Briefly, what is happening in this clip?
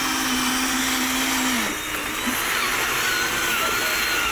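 Electric drive motors of a radio-controlled toy crawler bulldozer whining as it tracks and pushes dirt.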